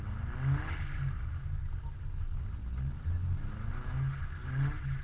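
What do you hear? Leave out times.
Car engine revving up and down again and again as the car is slid sideways on ice, heard from outside the car over a heavy low rumble.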